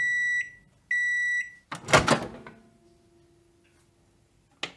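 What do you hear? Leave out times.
Microwave oven ending its cycle: the running hum winds down.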